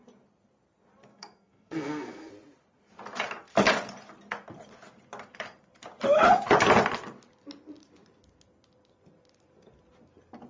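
Wooden skeleton marionette clattering as it is worked and let fall: its jointed wooden limbs knock against each other and the wooden floorboards in three bursts of rattling, with scattered clicks between them.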